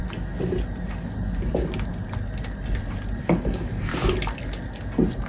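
Wooden spoon stirring a wet, stew-like pan of vegetables and barley, with soft liquid sloshing and a few faint knocks of the spoon against the stainless steel pan.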